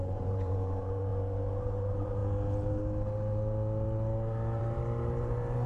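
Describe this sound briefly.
Yamaha XJ6's inline-four engine through a straight-pipe exhaust, pulling steadily with its pitch slowly rising.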